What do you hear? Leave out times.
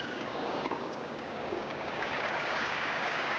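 Arena crowd applauding.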